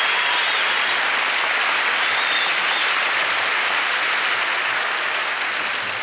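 Audience applauding, a steady round of clapping that eases slightly near the end.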